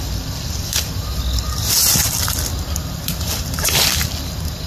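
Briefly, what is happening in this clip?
Scattered rustling of leaves and sharp snaps of plant stems.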